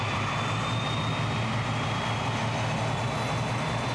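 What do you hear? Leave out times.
Four V160-family diesel-hydraulic locomotives of different variants, working together at the head of a freight train, running loud and steady under load. High whistling tones ride over the deep sound of the engines.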